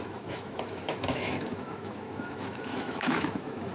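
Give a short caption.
Taped cardboard mailer being torn open by hand: irregular crinkling, scraping and tearing with scattered sharp clicks and knocks as the wrapper is pulled apart and the box slid out.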